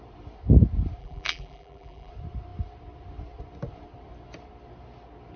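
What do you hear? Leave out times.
A double-sided diamond bench stone in its base being turned over to the fine side and set down on a wooden work table.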